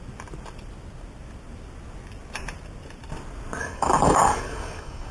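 Small tools and plastic remote-control parts being handled on a workbench: a few faint clicks, then a short burst of rapid clatter about three and a half seconds in.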